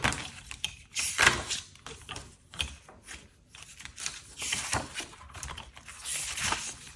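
Clear plastic binder pockets and paper pages rustling as they are flipped over in a ring-binder planner, in a string of short, irregular rustles.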